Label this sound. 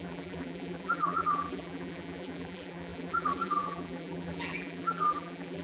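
whistling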